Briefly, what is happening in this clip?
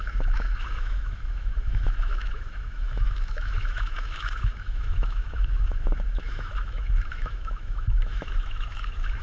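Flowing stream water sloshing and lapping against a camera held at the waterline, a steady wash of current with many small splashes and ticks of water hitting the lens housing.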